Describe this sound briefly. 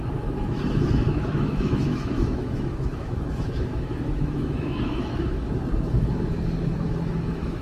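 Car cabin noise at just under highway speed: a steady low rumble of engine and tyres on the road.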